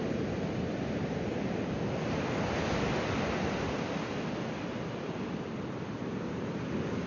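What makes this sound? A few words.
ocean surf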